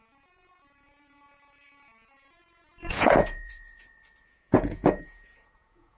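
Mallets with recycled HDPE heads and oak handles set down on a wooden workbench: one heavy knock about three seconds in, then two quick knocks a moment later as a second mallet lands beside the first.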